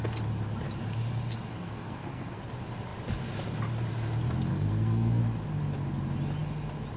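A vehicle engine idling: a steady low hum that shifts slightly higher in pitch about five seconds in, with a few faint clicks.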